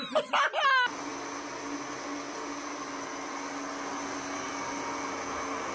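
A few short, high, wavering calls. About a second in they cut off abruptly, and an Electrolux kitchen machine's motor is heard running steadily, driving a blender jug.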